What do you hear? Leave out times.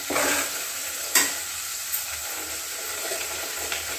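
Tomato-onion paste frying in oil in a steel kadai, a steady sizzle.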